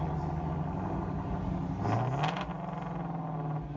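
2016 Ford Mustang Shelby GT350's naturally aspirated 5.2-litre flat-plane-crank V8 idling with its exhaust valves open in performance mode. It is blipped twice: a short rev about one and a half seconds in and another near the end.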